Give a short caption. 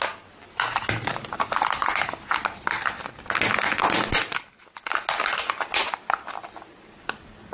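Crinkling and tearing as the foil seal is peeled off a Kinder Joy egg's plastic half and its wrappings are pulled open. The sound comes in separate bursts with pauses between them, with a few sharp plastic clicks.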